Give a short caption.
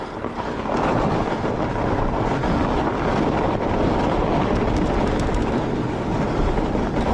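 Continuous rolling noise of a fat bike ridden along a frozen, rutted trail: the fat tyres rumbling over the ground and the bike rattling.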